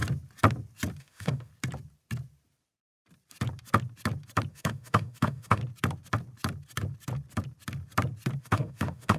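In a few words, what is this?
footsteps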